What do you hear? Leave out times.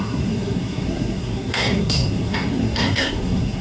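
Carrom shot.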